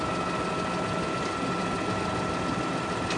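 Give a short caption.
Garbage truck standing with its engine running, a steady hum carrying a high whine.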